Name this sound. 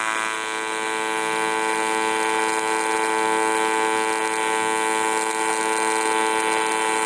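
TIG welding arc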